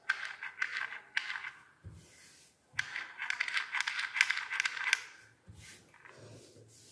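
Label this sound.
mini fan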